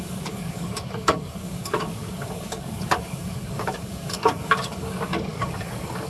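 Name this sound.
metal traps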